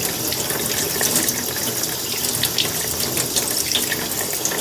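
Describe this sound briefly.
Kitchen tap turned on and running into a stainless-steel sink, the stream splashing over hands and meat being rinsed. The splash rises and falls several times as the hands move in and out of the stream.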